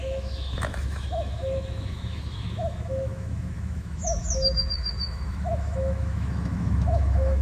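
Common cuckoo calling its two-note 'cu-ckoo' over and over, a higher note dropping to a lower one about every second and a half, over a steady low rumble. A small bird gives a few brief high chirps in the middle.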